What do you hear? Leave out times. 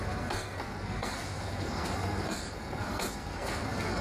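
Pakistan Railways passenger coaches rolling past close by, the wheels clacking over rail joints in a steady clickety-clack over a continuous rumble.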